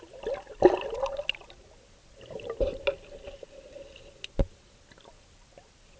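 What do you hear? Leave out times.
Muffled underwater sound of swimmers moving in a swimming pool, with bubbles gurgling and several sharp knocks.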